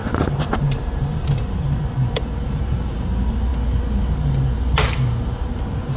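Scattered light clicks and knocks, with one sharp, loud click about four and a half seconds in.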